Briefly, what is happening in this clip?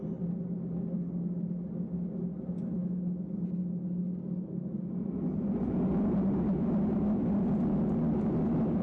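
Airbus A321 jet engines heard from inside the cabin while taxiing.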